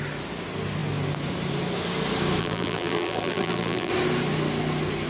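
A motor vehicle passing by, its engine and road noise swelling to a peak a little past halfway and then fading, with a single sharp tick before the peak.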